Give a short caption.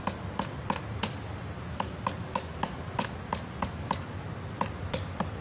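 Pileated woodpecker excavating a cavity in a tree trunk.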